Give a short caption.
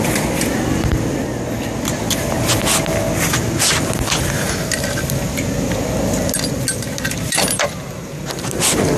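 Small metal objects jingling and clinking in scattered clicks.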